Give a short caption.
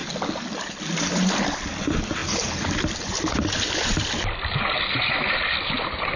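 Rumbling wind and handling noise on a body-worn camera's microphone, with scattered clicks and knocks as a baitcasting reel is cast and cranked.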